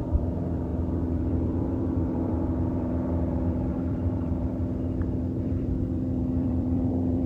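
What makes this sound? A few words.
propeller plane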